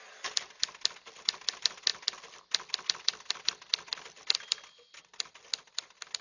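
Typewriter keys clacking in a quick, uneven run of strokes, about four or five a second, with a brief ringing tone about two-thirds of the way through.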